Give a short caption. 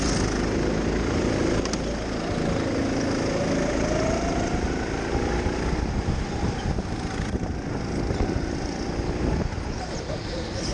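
Go-kart motor whining while driven, its pitch rising and falling again and again as the kart speeds up on the straights and slows into the corners, over a steady rush of wind on the microphone.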